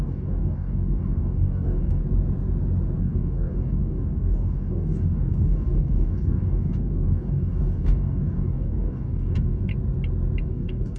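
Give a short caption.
Steady engine and road rumble inside a moving car.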